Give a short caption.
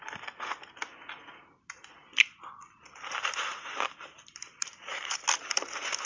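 Crunchy refrozen ice blocks coated in milk powder being bitten and chewed close to a clip-on microphone: a dense run of crisp crunches and crackles.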